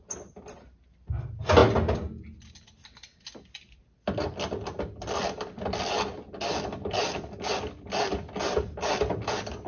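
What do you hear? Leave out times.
Socket ratchet clicking as the deck lid's hinge bolts are run down.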